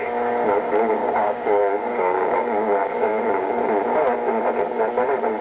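An AM broadcast station received on a 1925 Oriole Model 7B battery radio and played through its Peerless loudspeaker. The sound is thin and midrange-only, with shifting pitched voices or tones.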